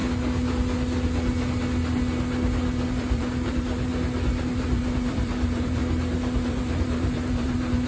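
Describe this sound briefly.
Paddlewheel tour boat underway: its engine and the hydraulic drive turning the stern paddlewheel run steadily, a constant hum over a low rumble, with the wash of churned water behind.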